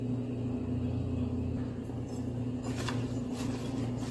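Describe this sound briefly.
Metal spoon stirring and turning squash vines in an aluminium pot.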